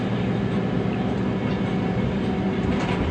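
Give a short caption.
Cabin noise inside a Scania articulated bus under way.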